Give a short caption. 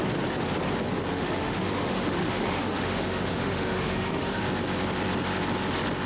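Motorboat outboard engine running steadily, with wind and water noise.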